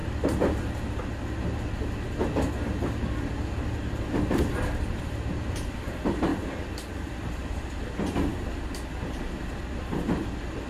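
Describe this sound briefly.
HB-E300 series Resort Shirakami diesel-hybrid train running along jointed track, heard from inside the carriage. There is a steady low rumble.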